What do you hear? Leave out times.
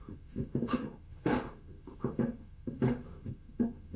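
Scattered light knocks, clicks and rubbing as gloved hands handle an open Honda OBD1 ECU and press on the plug-in BMulator board to check that it is seated in its socket.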